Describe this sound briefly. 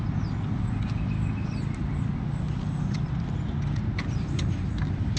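Steady low outdoor rumble, with a few light clicks scattered through it.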